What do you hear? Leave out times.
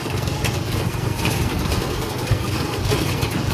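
Engine of a small open cargo vehicle running steadily on the move, with road and wind noise.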